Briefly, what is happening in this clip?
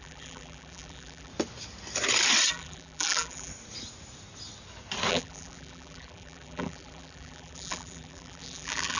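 Steel mason's trowel scraping and slapping mortar onto the top of a concrete block, in a series of short separate strokes with pauses between.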